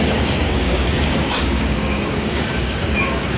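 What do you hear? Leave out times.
Loaded Hino dump trucks passing close by on a steep downhill, their diesel engines running with a heavy low rumble and rattle.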